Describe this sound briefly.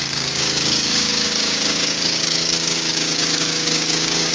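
Pressure washer running steadily, with the hiss of water jets spraying onto concrete under a 15-inch rotary surface cleaner as it is pushed across the patio.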